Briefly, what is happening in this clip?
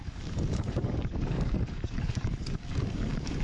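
Wind buffeting the microphone of a camera on a mountain bike descending a rocky dirt trail, with frequent sharp clicks and rattles as the tyres and bike go over stones.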